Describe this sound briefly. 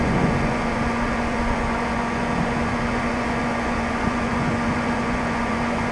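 Steady mechanical hum with a constant low drone, typical of a running motor such as an idling vehicle or its ventilation fan. It is broken by a few brief low thumps.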